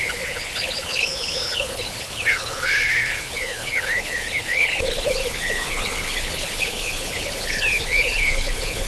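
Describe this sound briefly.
Black grouse lekking: the males' continuous low bubbling coo.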